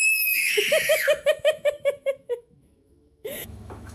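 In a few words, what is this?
child laughter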